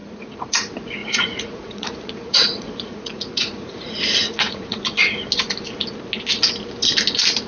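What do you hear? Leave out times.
A person eating seafood boil close to the microphone.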